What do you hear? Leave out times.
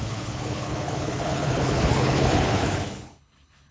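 1969 Dodge W100 4x4 pickup driving past on the road, its engine and tyres getting louder as it comes close.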